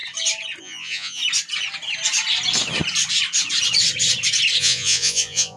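A flock of budgies chirping and chattering in rapid, overlapping high calls, with a single knock about three seconds in.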